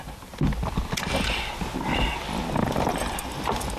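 Wire cutters snipping through stereo wiring with one sharp snip a little over a second in. Around it are the rustle and small clicks of wires and tools being handled, and a low bump just before the snip.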